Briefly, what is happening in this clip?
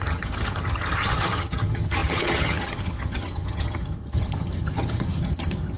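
Plastic mailer bag and bubble wrap crinkling and rustling as they are handled and pulled apart by hand.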